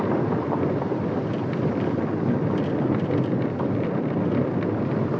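Steady low rumbling noise with faint scattered crackles, even throughout.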